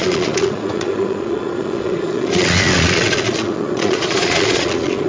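Sewing machine stitching pompom trim onto a stretch-lace sleeve, running steadily, with a brief louder rustling noise near the middle.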